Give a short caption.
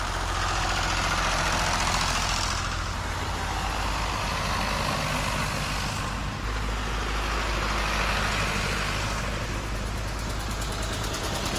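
Vintage tractor engines running as several old tractors drive past one after another, each a steady low engine note that changes as the next tractor comes by.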